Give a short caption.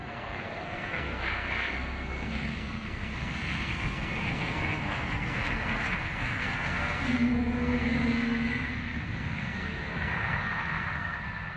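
Airbus A321neo airliner landing.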